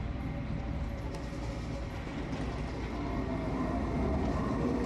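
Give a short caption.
Irisbus trolleybus driving past close by.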